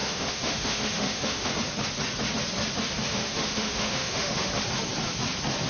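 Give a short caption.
Cab of a 1945 Davenport-built 900 mm gauge steam locomotive under way: a steady, loud hiss of steam over the running noise of the engine and its train.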